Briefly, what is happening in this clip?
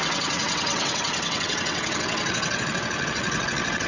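Engine of a Wright Stander stand-on commercial mower running steadily as the mower is driven up a steel mesh ramp into a pickup bed.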